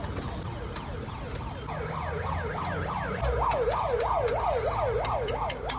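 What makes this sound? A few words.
siren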